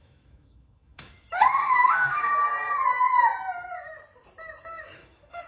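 Rubber chicken squeeze toy letting out one long, wavering squawk of about two seconds, then a few short squeaks.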